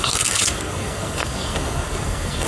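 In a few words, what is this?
eating crunchy food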